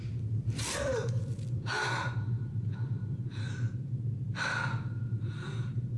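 A young woman gasps sharply about a second in, then breathes hard in a run of short, ragged breaths about one a second, over a steady low hum.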